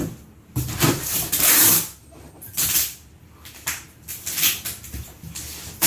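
Packing tape being pulled off the roll in three noisy strips and pressed onto a cardboard balikbayan box. The first strip, about half a second in, is the longest, another comes near the middle, and one at the end. Scuffs and knocks of the box being handled come between the strips.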